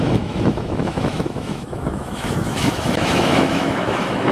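Lockheed C-130 Hercules' four turboprop engines running as the plane pushes through deep snow, a steady noisy rush mixed with wind buffeting the microphone.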